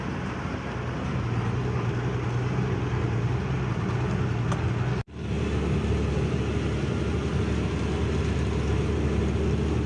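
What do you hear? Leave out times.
12-wheel diesel truck running steadily on the road, its engine a continuous hum.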